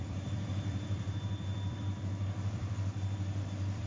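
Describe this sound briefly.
CSX diesel freight train passing close by: a steady low locomotive drone over the rolling noise of wheels on the rails.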